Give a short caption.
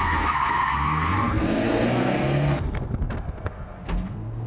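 Drifting Hyundai Genesis Coupe heard from inside the cabin: the engine revs up and down again and again while the tyres squeal in long stretches.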